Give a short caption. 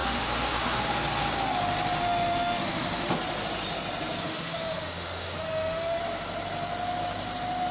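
Massey Ferguson 385 tractor's diesel engine straining under heavy load as it pulls a fully loaded wood trolley.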